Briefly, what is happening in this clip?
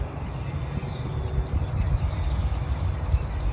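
Wind rumbling and buffeting on the microphone, with faint short bird chirps over it.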